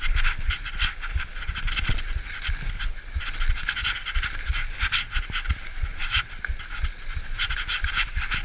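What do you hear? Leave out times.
Mountain bike ridden fast over a leaf-covered dirt trail: a constant low rumble of wind and tyre noise with frequent clicks and rattles, and the rider panting hard close by.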